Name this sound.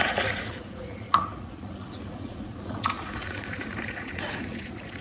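pouring liquid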